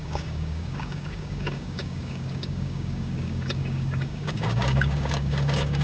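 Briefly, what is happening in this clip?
Chewing of french fries with small clicks.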